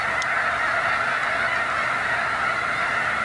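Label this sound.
snow goose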